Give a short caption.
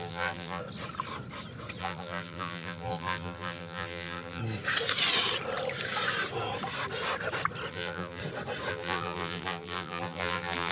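Hands washing raw chicken pieces in water in a metal pan: splashing, squelching and scraping against the pan.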